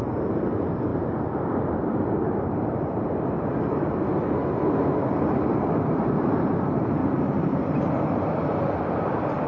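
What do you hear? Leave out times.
McDonnell Douglas MD-11 trijet freighter's engines running as the aircraft moves away along the runway.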